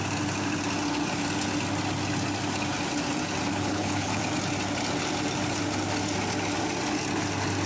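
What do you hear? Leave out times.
Kubota DC60 rice combine harvester running while it cuts and threshes rice: a steady diesel engine drone under load with mechanical noise from the cutting and threshing works.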